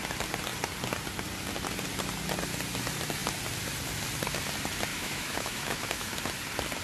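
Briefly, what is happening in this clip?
Steady rain falling.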